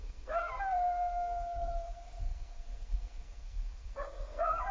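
Coyote howls: a long howl that drops in pitch and then holds a steady note for a few seconds, followed about four seconds in by a second howl of the same shape.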